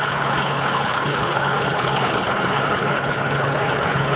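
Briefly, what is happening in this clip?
Petrol-engined vibratory plate compactor running steadily as it is pushed over newly laid concrete interlocking pavers.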